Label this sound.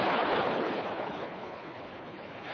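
ocean waves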